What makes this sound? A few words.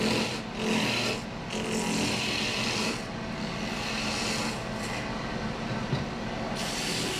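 scraping tool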